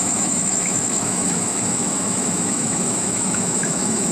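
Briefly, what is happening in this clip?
Water trickling and splashing over the river rocks of a small homemade rock fountain.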